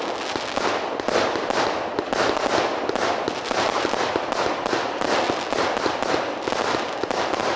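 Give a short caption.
The Big Bang 'Triada' (TB 66) fireworks cake firing its shots in quick succession.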